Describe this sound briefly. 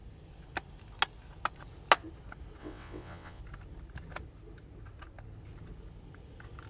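Plastic case of a TV remote control being pried open, its snap-fit clips clicking and cracking as the halves come apart: a series of sharp single clicks.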